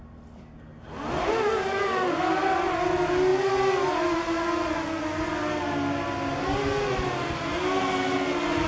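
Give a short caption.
Homemade radio-controlled flying saucer's motors and propellers whining steadily as it hovers, the pitch wavering up and down with the throttle.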